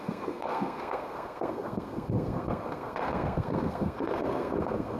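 Aerial firework shells bursting in quick, irregular succession, a run of sharp bangs and crackling, getting louder near the end.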